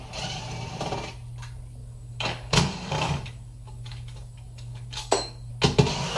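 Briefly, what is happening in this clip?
A power tool spinning off the 10 mm nuts from the underside of a truck jump seat in about four short bursts, with clicks and clinks of metal between them.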